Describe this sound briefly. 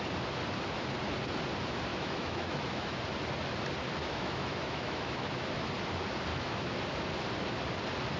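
Steady rush of a fast-flowing river running over rocks and small rapids, an even, unbroken noise.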